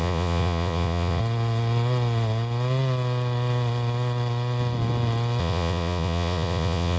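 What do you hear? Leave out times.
P41S two-stroke chainsaw with an enlarged reed block opening and a bored-out Tillotson HS147D carburettor.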